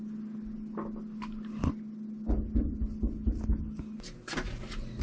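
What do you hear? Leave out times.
A steady low hum with faint scattered clicks.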